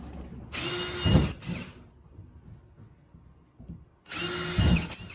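Cordless drill with a small twist bit boring through a particleboard panel, in two short runs of about a second each, roughly three seconds apart, with a steady motor whine.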